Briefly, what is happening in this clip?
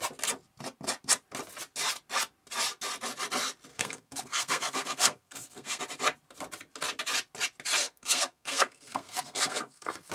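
Scissor blade scraped along the edge of a sheet of paper in many quick, irregular strokes, distressing the edge to give it a worn, frayed look.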